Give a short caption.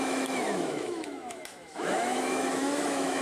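12-volt car vacuum motor working as a blower, running with a steady whine.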